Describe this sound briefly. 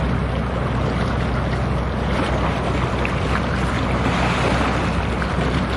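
Low, steady drone of a passing cargo ship's engine, mixed with wind and water noise.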